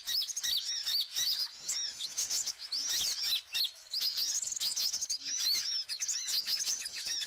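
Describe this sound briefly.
Sunbirds twittering in a rapid, unbroken stream of high-pitched chirps: a lure-call recording of konin sunbirds used to draw wild birds in.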